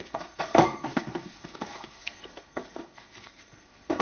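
Thai fish cake paste being scraped out of a plastic tub into a bowl by a hand in a plastic glove: irregular wet scraping, squishing and glove rustling. A sharper knock comes just under a second in, and another louder cluster comes near the end.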